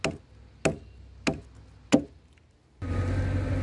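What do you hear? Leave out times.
Restored WW1 German pioneer pickaxe-hatchet chopping into a log.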